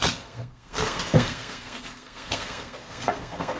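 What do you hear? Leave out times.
Irregular knocks and clatter of items being handled in a bathtub.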